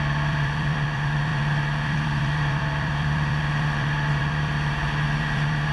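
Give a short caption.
Cessna 172's piston engine and propeller running steadily in flight, a constant loud drone heard from inside the cabin.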